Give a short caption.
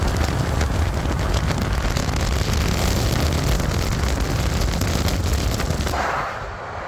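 A Freightliner Cascadia car-hauler tractor-trailer going by close on the downgrade, its diesel engine brake on, a loud deep rumble with rapid crackle.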